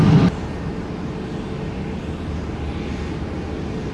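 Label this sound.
jet airliner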